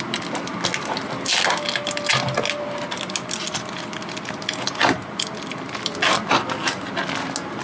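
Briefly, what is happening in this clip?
Tape-wrapped paper bundle being cut and pulled open with a knife blade: crinkling paper and tape with scattered sharp clicks and a few louder crackles and rips.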